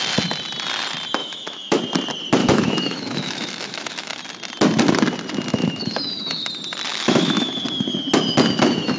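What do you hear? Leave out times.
Rapid-fire No. 2 aerial firework shells going off in quick succession.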